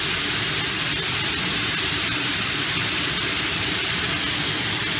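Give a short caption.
Steady rush of water from a small waterfall splashing onto rocks.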